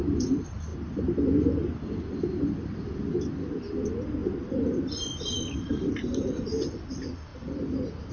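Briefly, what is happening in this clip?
Several caged pigeons cooing, their low coos overlapping.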